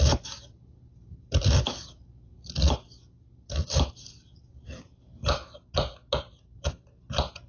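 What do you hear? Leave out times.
Kitchen knife cutting a red onion on a plastic cutting board.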